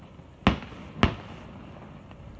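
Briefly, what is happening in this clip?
Fireworks bursting over a steady low rumble.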